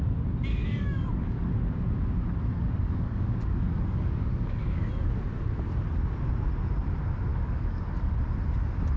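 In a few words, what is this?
cat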